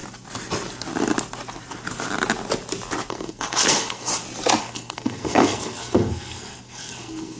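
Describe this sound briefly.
Cardboard retail packaging being handled and opened by hand: a printed sleeve slid off a white inner box, with irregular crinkling, rustling and scraping and a few sharp clicks.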